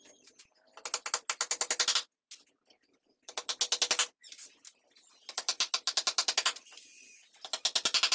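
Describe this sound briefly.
A power tool driving fasteners into the MDF panels of a speaker box.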